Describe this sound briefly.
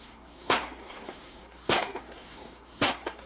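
Tractor-mounted post driver ticking over.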